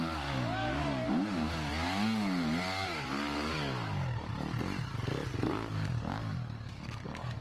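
Enduro dirt bike engine revving, its pitch rising and falling again and again as the throttle is worked, then running more evenly from about four seconds in.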